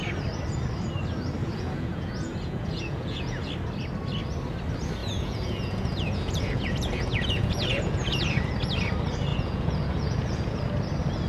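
Many small birds chirping, with short, quick downward-sweeping calls that grow busiest a little past the middle, over a steady low background rumble.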